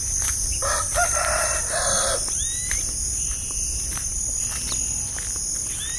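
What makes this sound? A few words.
rooster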